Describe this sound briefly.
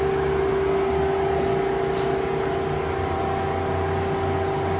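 Hydraulic shear's electric motor and gear pump running with a steady hum, with a few brief knocks.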